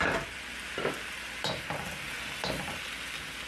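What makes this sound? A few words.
stir-fry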